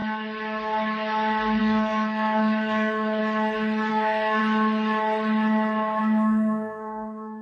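One long, steadily held note from a blown wind instrument, breathy over a low fundamental, easing off near the end.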